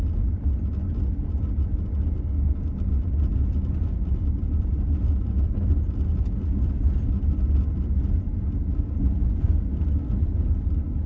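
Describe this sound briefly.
Road noise inside a Sprinter van's cabin while it drives on a gravel road: a steady low rumble of tyres and engine.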